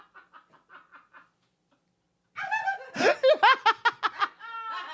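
Laughter: a quiet run of short stifled snickers, then after a brief pause louder laughter breaks out.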